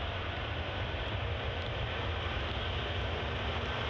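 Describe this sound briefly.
Airbus A330 airliner's twin Rolls-Royce Trent 700 jet engines spooling up to take-off power on a wet runway.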